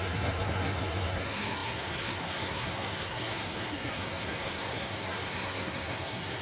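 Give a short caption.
Sawmill machinery running at a log-sawing mill.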